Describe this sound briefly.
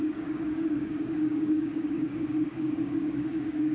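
MBTA Red Line subway train running, heard from inside the car: a loud steady rumble with a constant low hum.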